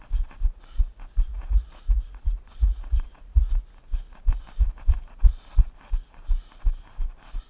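Running footsteps thudding in a steady rhythm of about three strides a second, picked up as jolts through a body-worn camera, with the runner's hard breathing between them.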